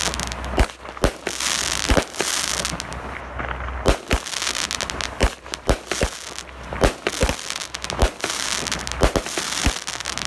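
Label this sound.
firework cake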